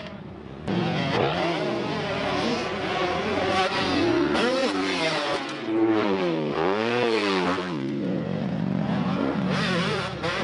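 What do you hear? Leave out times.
Super Mini dirt bike engine revving hard and chopping off again and again as the rider takes jumps on a supercross track.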